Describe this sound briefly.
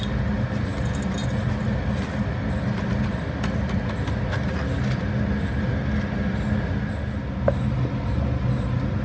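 Electric mixer grinder's motor running steadily, grinding whole spices into chaat masala powder in its steel jar: a continuous whirring drone.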